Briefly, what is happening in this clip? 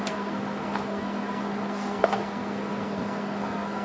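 Steady background hum with a few small, light clicks as a little metal hinge and pin are fitted into a wooden box lid.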